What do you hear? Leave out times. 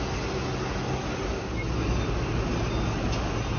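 Steady engine running and rumble of an airport apron shuttle bus.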